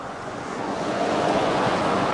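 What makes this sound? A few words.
ambient noise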